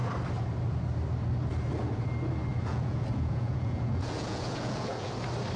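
Steady loud low roar of a commercial kitchen's gas burners and exhaust fans, with a few light clicks of metal tongs against steel trays and a pan. About four seconds in the sound turns brighter and hissier.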